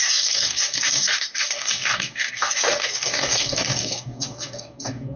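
Foil wrapper of a Fleer Ultra hockey card pack being torn open and crinkled in the hands. It gives dense crackling for about four and a half seconds, then fades to a few light crinkles.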